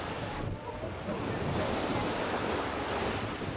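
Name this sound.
wind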